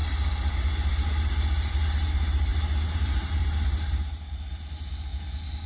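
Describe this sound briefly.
Norfolk Southern diesel freight locomotives rumbling steadily as they approach and pass.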